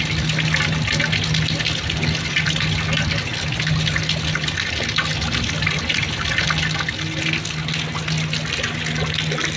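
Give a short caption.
Heavy rain falling steadily onto waterlogged ground and puddles: a dense, even hiss of countless small drop impacts. A steady low hum runs underneath.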